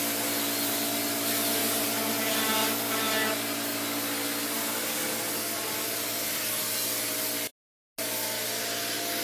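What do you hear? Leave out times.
Handheld electric disc sander running steadily against a yacht's hull: a constant motor whine over a hiss of abrasion.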